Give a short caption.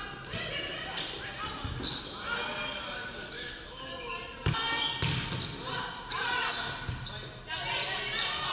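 Volleyball being hit during a rally drill: a handful of sharp slaps of hands on the ball.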